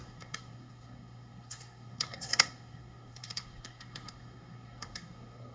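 Paper banknotes being handled and flipped through in a stack of cash: faint, irregular soft clicks and flicks, a small cluster about halfway through being the loudest.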